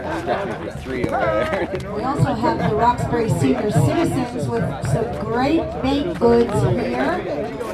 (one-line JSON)
{"title": "neoscenes: with the home team", "latitude": "42.28", "longitude": "-74.57", "altitude": "451", "timezone": "GMT+1"}